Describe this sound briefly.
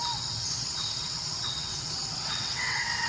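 Outdoor wildlife ambience: a steady high insect drone.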